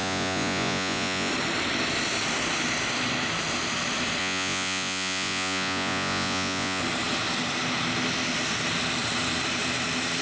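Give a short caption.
Airbus A300-600 freighter's jet engines running as it passes on final approach to landing.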